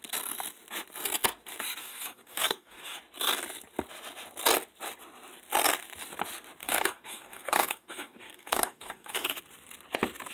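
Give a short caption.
Brown kraft wrapping paper being handled and unfolded, with dense, irregular crinkling and crackling.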